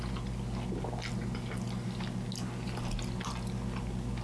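Close-up chewing of a mouthful of bacon-and-cheese chopped cheese sandwich: a few faint, scattered wet mouth clicks over a steady low hum.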